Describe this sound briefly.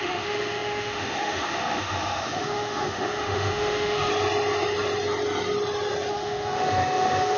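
Case sugarcane harvester and Mahindra Arjun tractor running together while the harvester cuts standing cane.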